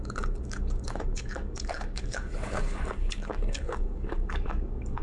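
Close-miked eating sounds: chewing and biting on bone-in chicken, a steady run of sharp crunching clicks several times a second.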